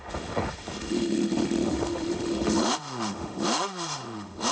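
Honda CBX400F's air-cooled inline-four revved while parked, through a brass four-into-one exhaust. It is held at high revs for about two seconds, then blipped three times in quick succession, the pitch rising and falling with each blip.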